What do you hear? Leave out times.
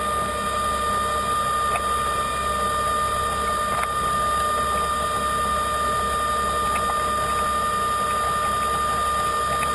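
Underwater scooter (diver propulsion vehicle) motor running, heard underwater as a steady high whine over a low hum.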